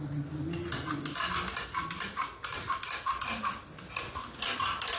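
Stainless steel kitchen press being worked by hand, its metal parts giving quick, irregular clicks, about three or four a second, starting about a second in.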